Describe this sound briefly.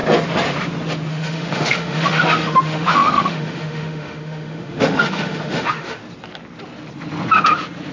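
Lexus GX470's 4.7-litre V8 engine running at a steady low crawl under light throttle while its tyres work over slickrock.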